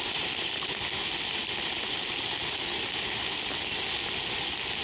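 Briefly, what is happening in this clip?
Steady rain falling on water and ground: an even hiss scattered with many small drop ticks.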